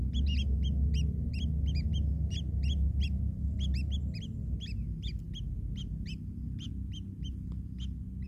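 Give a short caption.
White-throated kingfisher nestlings begging in their burrow nest.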